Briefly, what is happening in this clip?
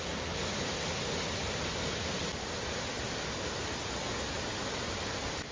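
A small waterfall of two streams pouring over a rock ledge into a pool, making a steady, loud rush of falling water. The tone shifts slightly a few times.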